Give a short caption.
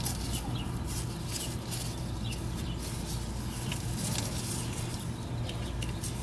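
Gloved hands working rubber coolant hoses and a hose clamp on a heater valve: scattered short high squeaks and small clicks over a steady low hum.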